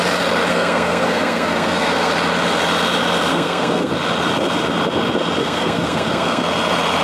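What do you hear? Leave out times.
Fendt 936 Vario tractor's six-cylinder diesel engine running steadily while pulling an eight-furrow reversible plough, with a steady high whine over the engine note.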